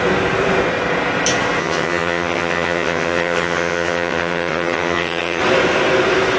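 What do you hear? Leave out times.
Lealde TCN-3 CNC lathe running under power.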